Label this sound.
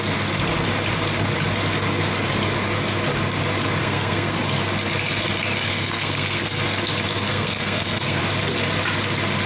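deep frying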